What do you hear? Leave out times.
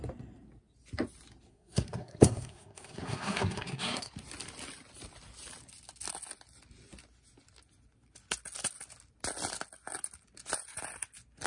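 Plastic bag and product packaging crinkling and rustling as items are handled, in irregular bursts broken by a couple of short pauses.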